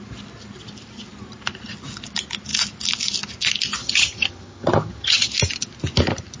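Crinkling and tearing of thin plastic, in a run of sharp crackly bursts starting about two seconds in and loudest in the second half.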